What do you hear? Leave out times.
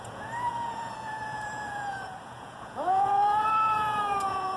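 Two domestic cats caterwauling at each other in a standoff.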